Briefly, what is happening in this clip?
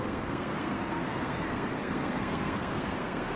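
Steady rushing of river water flowing past the stone embankment, an even noise with no breaks.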